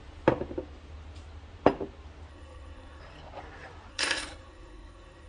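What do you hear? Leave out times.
Glass cups and other kitchen items being set down and moved on a countertop.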